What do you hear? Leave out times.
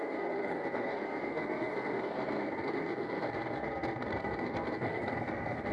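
Long March 7 rocket's kerosene-fuelled YF-100 engines firing at liftoff and during the climb: a loud, steady rocket-exhaust noise.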